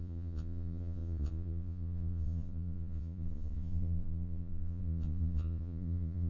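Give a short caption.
Road noise heard from inside a moving car.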